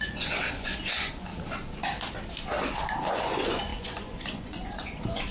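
A person slurping soup straight from a bowl held to the mouth, in short irregular sips, with a few light clinks of the bowl.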